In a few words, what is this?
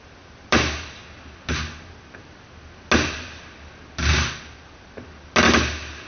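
fireworks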